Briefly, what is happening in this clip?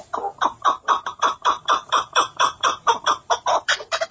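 White chukar partridge calling in its rapid rally call.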